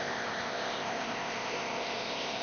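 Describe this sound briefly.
Steady whir of a fan running, an even hiss with a low constant hum that does not change.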